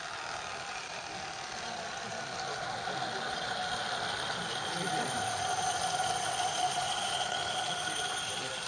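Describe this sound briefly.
A 16mm-scale narrow-gauge garden railway train, a small tank locomotive hauling wagons, running on the curved track: a rattle of wheels on rail with a steady high-pitched squeal, growing louder as it approaches and passes close.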